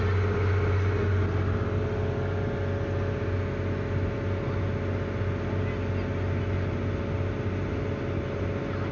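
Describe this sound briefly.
A charter fishing boat's inboard engine running steadily under way, a constant drone with the rush of the wake along the hull. The level drops briefly a few times.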